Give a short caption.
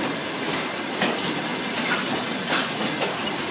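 Passenger coaches rolling past, wheels clicking over rail joints, with short high wheel squeals now and then.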